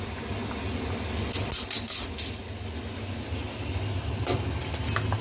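Light metal clicks and clinks as a stainless steel bowl is gripped with a metal plate gripper and lifted off a steaming rack, a cluster about two seconds in and a few more near the end, over a steady low hum.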